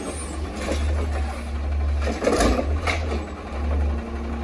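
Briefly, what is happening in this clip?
Natural-gas engine of an Autocar ACX garbage truck with a Heil Rapid Rail automated side-loader, running steadily at low pitch. Several short sharp clatters sound over it.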